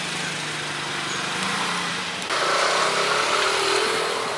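Steady machine noise: a rushing sound over a low motor hum, which gets louder and higher in pitch about two and a half seconds in.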